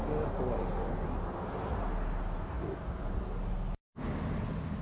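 Steady rushing road and wind noise of a vehicle on the move, cut off abruptly for a fraction of a second about four seconds in before resuming.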